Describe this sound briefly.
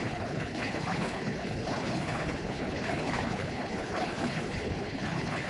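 CSX coal train's black hopper cars rolling past: a steady rumble of steel wheels on rail with a regular clickety-clack.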